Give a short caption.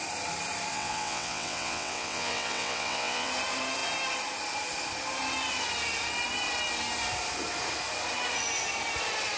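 Steady machinery noise, like power tools running in a woodworking shop, with a faint wavering whine over it.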